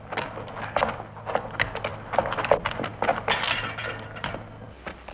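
Irregular clinking and clattering: a fast, uneven run of sharp knocks and clinks, like metal blades and hard objects being knocked together.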